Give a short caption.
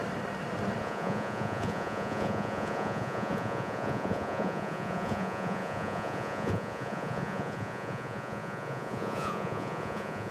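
A car on the move, with engine and tyre noise on the road.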